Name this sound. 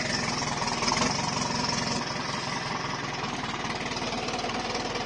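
tractor engine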